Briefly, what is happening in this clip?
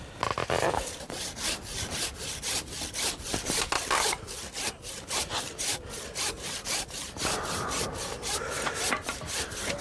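Hand pruning saw cutting through a thin tree stem, worked in quick, steady back-and-forth strokes with short pauses.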